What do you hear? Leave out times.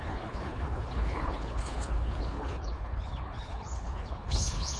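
Small songbirds chirping in the trees: short, high, downward chirps throughout.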